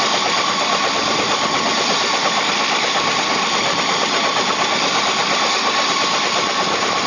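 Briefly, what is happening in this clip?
Bell 206L LongRanger helicopter idling on the ground with its rotor turning: a steady high turbine whine over a fast, even rotor chop.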